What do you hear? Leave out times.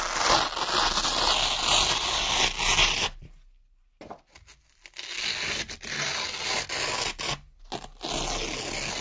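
Velcro hook-and-loop strips being peeled apart by hand in four long crackling rips, with short pauses between them.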